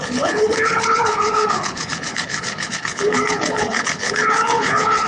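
Pencil lead rubbed rapidly back and forth over a paper page as it is shaded, a scratchy scraping made of many quick short strokes.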